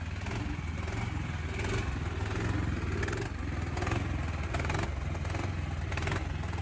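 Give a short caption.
Small gasoline engine swapped into a golf cart, running steadily and loud with a rough, clattery note.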